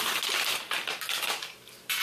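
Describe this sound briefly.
Metal forks clinking and scraping on ceramic plates, with crunchy chewing of salad. A paper bag rustles in stretches as a breadstick is pulled out of it.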